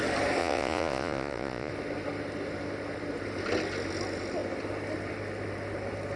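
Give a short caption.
Caterpillar 302.5C mini excavator's diesel engine running steadily as the machine digs, with three sharp knocks from the working arm and bucket.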